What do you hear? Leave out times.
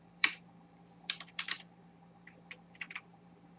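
Computer keyboard keystrokes: a few irregular, separate key presses rather than fast continuous typing. A faint steady hum runs underneath.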